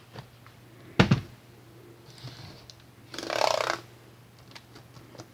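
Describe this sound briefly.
Acer TravelMate P453 laptop handled on a wooden desk.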